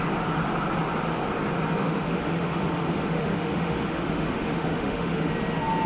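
Steady hum of an electric freight locomotive running slowly past on a far track, hauling open wagons, with a steady machinery drone under it. A higher steady tone joins near the end.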